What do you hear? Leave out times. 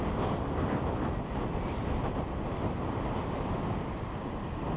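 Wind buffeting the GoPro's microphone while cycling, a loud, gusty rumble mixed with tyre and road noise.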